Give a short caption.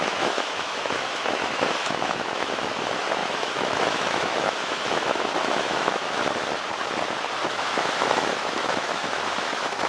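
Loud, steady wind rush on the bare, unshielded microphone port of a Contour ROAM helmet camera riding on a moving car: a dense hissing noise, strongest in the upper range, that starts suddenly.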